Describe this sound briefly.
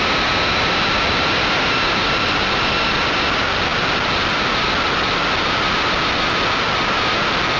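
Multiplex Funjet Ultra model jet in flight, heard from a camera on the airframe: a loud, steady, high-pitched whine from its pusher motor and propeller, drifting slightly in pitch, over heavy wind rush on the microphone.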